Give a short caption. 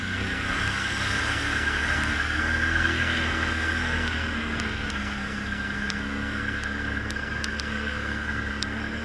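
ATV engine running while riding a rough trail.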